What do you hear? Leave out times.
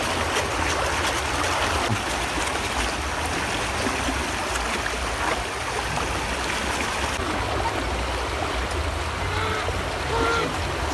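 Shallow river running fast over stones: a steady rushing of water.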